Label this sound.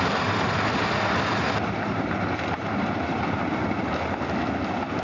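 tram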